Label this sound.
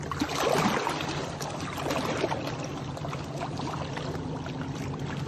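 lapping waves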